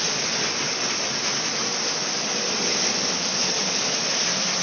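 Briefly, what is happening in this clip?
Steady hiss over the faint running of LEGO trains' motors and wheels on plastic track.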